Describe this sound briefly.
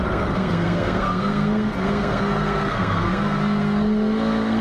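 Ford Cortina race car's engine heard from inside the car while it is driven hard, its revs climbing and dropping several times as the driver works through the gears.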